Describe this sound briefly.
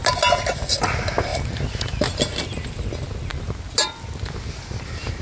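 Metal camp cookware clinking as a pot is handled and set on a burning log in a fire pit.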